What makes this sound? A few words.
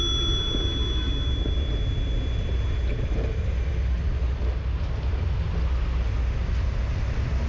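bicycle bell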